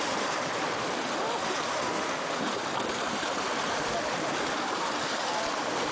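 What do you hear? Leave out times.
Shallow seawater splashing and churning steadily as stingrays flap their wings at the surface around a person's legs, over the wash of the sea.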